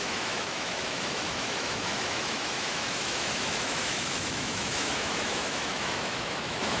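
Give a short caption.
Waterfall rushing: a steady, loud noise of falling and churning water.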